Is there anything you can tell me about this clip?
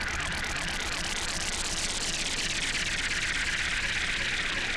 This happened by accident: Some stuck notes in a Vitalum patch with alots delay and white & perlin noise LFOs.